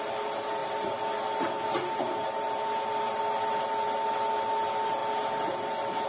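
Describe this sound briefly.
Commercial stainless-steel electric meat grinder running steadily, its motor giving a constant whine, while seasoned köfte mince is fed in and pushed out through the grinding plate. A few light knocks sound over it.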